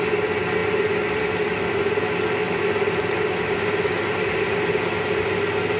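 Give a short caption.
Wood lathe running with a steady motor hum while a hand-held chisel scrapes and cuts the spinning wooden blank, giving a rough scraping hiss.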